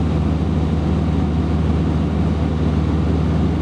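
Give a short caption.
Cessna 150H's four-cylinder Continental O-200 engine and propeller droning steadily, heard inside the small cabin with air rushing past.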